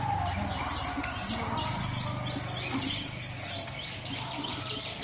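A small bird chirping over and over, short high chirps about three a second.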